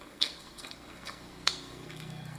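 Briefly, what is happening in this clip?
Close-up eating sounds of rice eaten by hand: chewing and lip smacks, with scattered short sharp clicks.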